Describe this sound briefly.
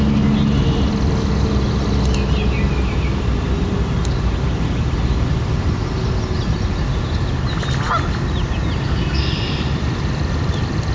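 Waterfowl honking now and then over a steady low rumble, with a few faint high chirps.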